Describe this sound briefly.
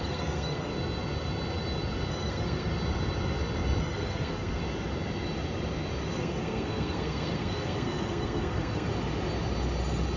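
Boeing 747-400's four jet engines at taxi power, a steady engine noise with a high whine over it.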